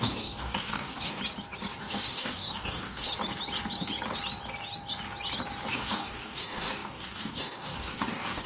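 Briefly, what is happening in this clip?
Newly hatched coturnix and button quail chicks peeping.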